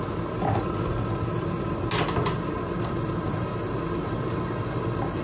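Steady hiss of a covered pan of green tomato and dried fish curry cooking on a gas burner. There is a soft knock about half a second in and a sharp click about two seconds in.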